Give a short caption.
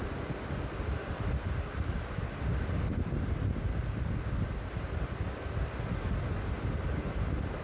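Wind buffeting the camera's microphone: an uneven low rumble that rises and falls in gusts.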